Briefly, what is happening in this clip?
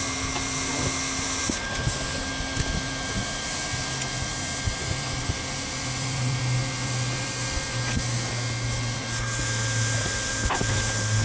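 Handheld heat gun blowing steadily with a constant motor whine while heating the edge of an SBS roofing membrane.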